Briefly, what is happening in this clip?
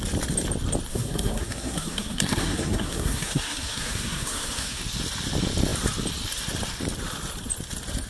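Footsteps crunching on a gravel trail at a walking pace.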